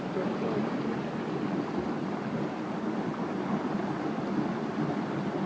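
Steady rushing of a shallow river running over rocks and riffles, with a faint murmur of voices in the background.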